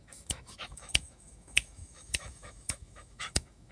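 A puppy panting with its tongue out, in short quick puffs about every half second.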